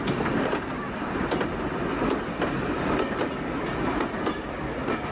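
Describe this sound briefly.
Avonside saddle tank steam locomotive standing with steam hissing.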